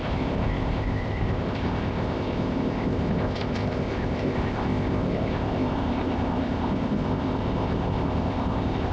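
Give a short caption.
Manx Electric Railway vintage electric tramcar running along the narrow-gauge line, heard from on board: a loud, steady running noise of wheels on the rails that holds at an even level throughout.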